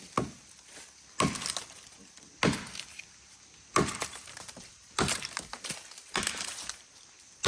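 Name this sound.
chopping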